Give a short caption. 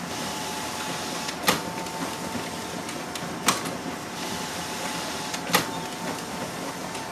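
Multifunction office photocopier running a copy job onto A4 paper: a steady mechanical whir.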